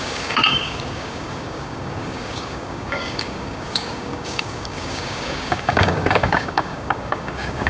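Metal tools and steel car parts clinking and knocking. One ringing clink comes about half a second in, then a quick run of sharp knocks and clicks about five and a half seconds in.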